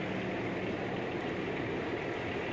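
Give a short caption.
A Cummins ISX inline-six diesel in a Kenworth T600 idling steadily, heard close to the open engine bay with the radiator fan turning.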